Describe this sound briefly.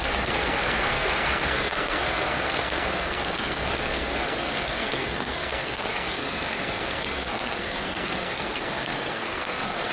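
Steady rain.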